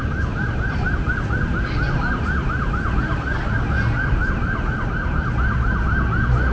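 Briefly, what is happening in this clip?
Emergency vehicle siren in a fast yelp.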